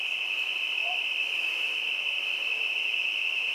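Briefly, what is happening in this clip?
Crickets trilling in a steady, high-pitched night chorus without a break. A couple of faint short chirps sound underneath it.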